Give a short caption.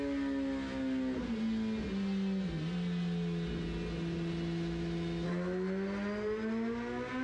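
Suzuki GSX-R1000R inline-four fitted with a Brock's Performance full exhaust, running on a chassis dyno.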